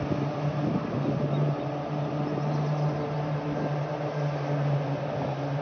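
Steady low engine hum over a faint background hiss.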